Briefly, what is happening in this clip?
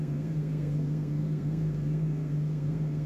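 Yamaha R6 sport bike's 599 cc inline-four engine idling steadily during a sound test.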